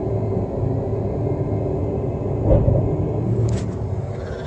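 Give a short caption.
Caterpillar 120M motor grader's diesel engine running steadily at rest, a low rumble heard from the operator's cab. A few brief knocks sound over it.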